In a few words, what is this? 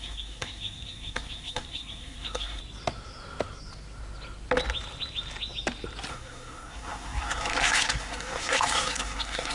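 water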